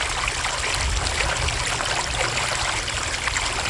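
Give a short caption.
Water running and trickling steadily into a koi pond, over a low steady rumble.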